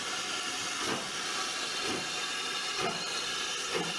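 BR Standard Class 5 steam locomotive 73156 moving off slowly, with a steady hiss of steam and an exhaust chuff from the chimney about once a second.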